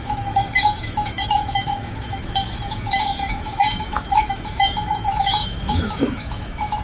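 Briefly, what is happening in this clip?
Cowbells on grazing cows clanking irregularly, many overlapping clinks over a steady ringing tone.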